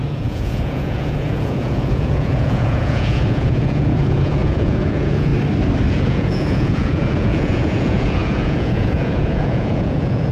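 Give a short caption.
Three EMD-powered 81 class diesel-electric locomotives under load on a climb, their engines giving a steady drone, with the loaded container wagons rolling past behind them.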